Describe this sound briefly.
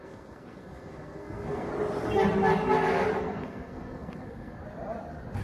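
Street ambience.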